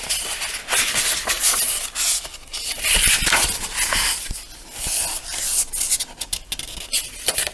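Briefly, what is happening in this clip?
Paper pages of a booklet being turned and handled by hand.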